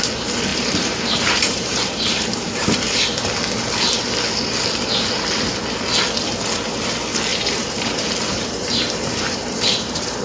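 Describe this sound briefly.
Chopped spinach and tomato sizzling faintly in a nonstick pan as they are stirred with a wooden spatula, with a few soft scrapes and taps now and then.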